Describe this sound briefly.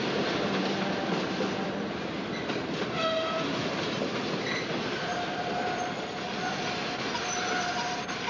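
Freight cars rolling past on jointed track: steady wheel rumble and clatter.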